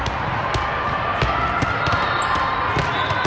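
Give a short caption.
Busy indoor volleyball hall: volleyballs bouncing and being struck on hardwood courts, many sharp knocks over a steady echoing din of voices.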